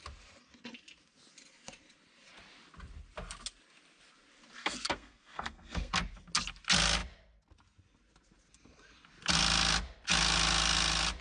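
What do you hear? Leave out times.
Metal tools clicking and clinking on fasteners in the car's rear battery compartment as the hybrid IMA battery pack is unbolted.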